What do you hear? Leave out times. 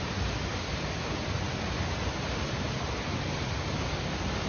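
Loud, steady rush of water from a waterfall and a fast, swollen muddy river.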